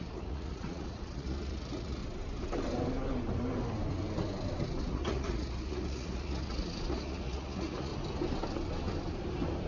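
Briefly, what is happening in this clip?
Escalators running in an underground rail station.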